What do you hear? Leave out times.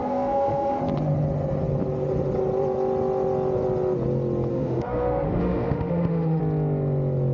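Yamaha YZF-R1's inline-four engine on the move through an aftermarket GP exhaust: the revs climb and drop sharply several times with gear changes.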